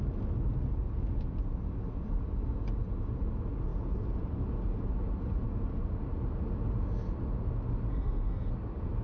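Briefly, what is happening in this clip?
Car cabin noise while driving at steady speed: a low, steady rumble of road and engine noise.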